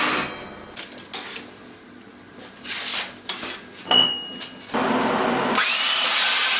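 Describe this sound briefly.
Handheld plasma cutter cutting a strip from steel sheet.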